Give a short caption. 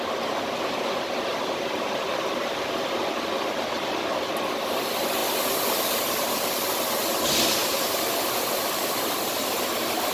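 Steady industrial hum and hiss of a FICEP automatic I-beam cutting machine.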